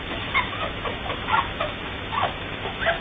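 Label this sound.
puppy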